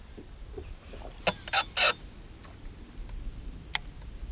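Fishing gear handled on a boat deck: three quick clattering knocks about a second in, then a single sharp click near the end, over a steady low rumble.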